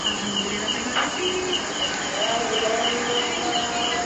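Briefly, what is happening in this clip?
Insect chirping, cricket-like: a steady high trill in a fast, even pulse that never stops.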